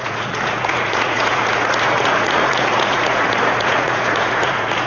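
Audience applauding: many hands clapping in a dense patter that swells over the first second and then holds steady.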